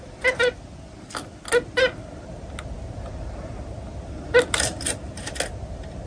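Zebra finches giving short calls in quick groups of two or three: a group right at the start, more about a second and one and a half seconds in, then a pause before another group around four and a half seconds in.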